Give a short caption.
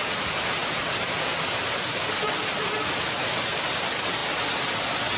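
Heavy downpour: rain pouring down in a steady, dense hiss.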